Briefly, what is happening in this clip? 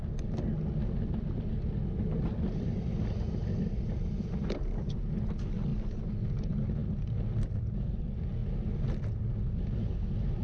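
Strong wind buffeting the microphone of a moving road bike: a loud, steady low rumble, with scattered small clicks and ticks through it.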